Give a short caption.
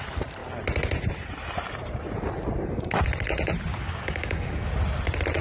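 Automatic gunfire in short, closely spaced bursts that go on and on, with a few louder single bangs standing out above it.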